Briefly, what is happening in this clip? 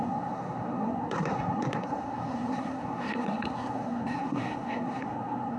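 Steady mechanical hum of workshop background machinery, with a low tone that pulses evenly.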